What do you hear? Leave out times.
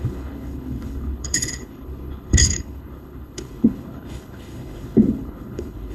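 Objects being handled on a desk: irregular clicks and knocks as a tablet on its stand and other things are moved about, with short rustles of paper sheets being laid out.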